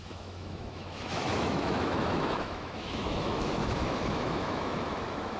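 Small surf breaking and washing up a sandy beach; one wave swells and washes in about one and a half seconds in, then the wash settles to a steady hiss.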